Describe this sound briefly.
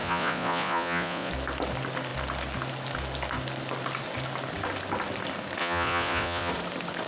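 Battered boneless chicken thigh pieces deep-frying in hot oil: a dense, steady crackle and sizzle of bubbling oil, stirred now and then with chopsticks.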